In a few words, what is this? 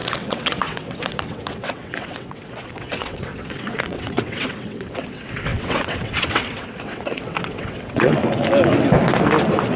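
voice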